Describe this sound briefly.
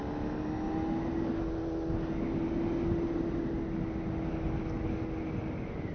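Motorcycle engine pulling hard at speed.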